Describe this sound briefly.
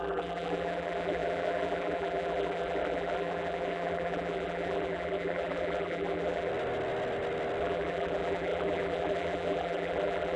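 Gas Go-Ped stand-up scooter's small two-stroke engine running under throttle at close range, its pitch rising and falling several times as the rider opens and eases the throttle.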